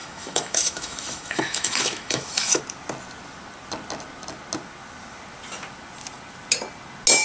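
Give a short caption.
Plastic lid coming off a jar and a metal spoon scooping maca powder into a drinking glass: scattered small clicks and knocks.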